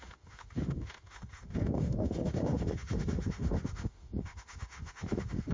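Paintbrush loaded with oil paint scrubbing and scratching across a stretched canvas in short, irregular strokes, busiest from about one and a half seconds in until shortly before the end.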